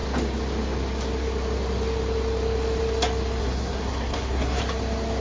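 Concrete agitator truck's engine running steadily with a constant hum while its drum discharges concrete down the chute. A few short sharp clicks or knocks sound over it, the loudest about three seconds in.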